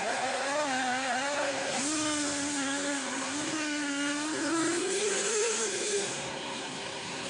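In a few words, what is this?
chainsaw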